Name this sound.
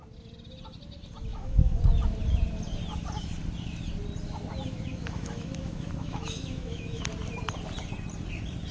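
chickens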